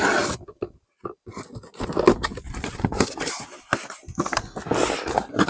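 Cardboard box and packaging being opened and handled: irregular rustling and scraping, with a sharp knock a little over one and a half seconds in.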